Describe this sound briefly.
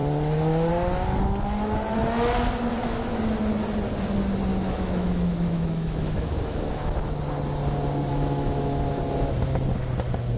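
Sport motorcycle engine pulling away and accelerating through the gears: the engine note climbs.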